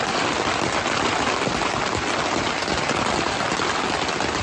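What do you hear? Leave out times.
Rain pattering on a tent's fabric, many small drop ticks over a steady hiss, through a stormy night.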